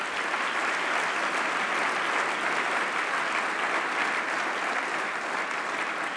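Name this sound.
applause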